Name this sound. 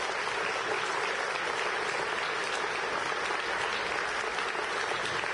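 applause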